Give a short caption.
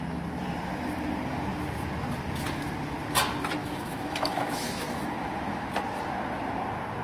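An engine running with a steady low hum that shifts slightly in pitch.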